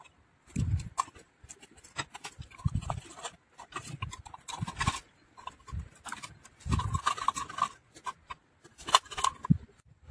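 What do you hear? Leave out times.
Irregular small clicks, scrapes and soft knocks from hands working inside a plastic floodlight housing, with a blade scraping along its edge, as a battery is glued in place.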